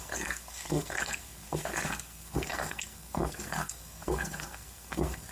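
A person gulping down a can of passion fruit-guava nectar without stopping, close to the microphone, with a swallow about every second.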